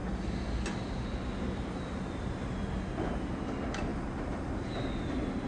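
The 01 202 Pacific steam locomotive standing at a platform, giving off a steady low rumble and hiss. Two sharp clicks come about a half and three and a half seconds in, and a faint thin high tone drifts slowly down in pitch.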